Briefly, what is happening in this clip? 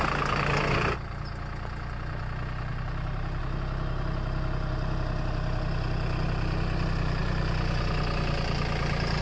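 Tractor engine idling steadily, its sound changing abruptly a few times.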